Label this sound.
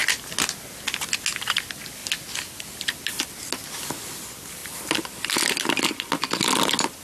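markers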